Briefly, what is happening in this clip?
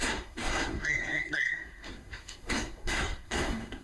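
Cavalier King Charles Spaniel puppies playing with plush toys: rustling, mouthing and scuffling noises.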